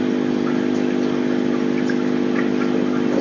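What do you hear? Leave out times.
Aquarium equipment running, a faint steady hum with a light trickle of water and scattered tiny ticks.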